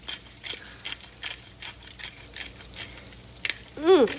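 Pepper grinder being twisted, cracking black pepper in rhythmic clicks, about two or three a second. A short hummed voice sound breaks in near the end.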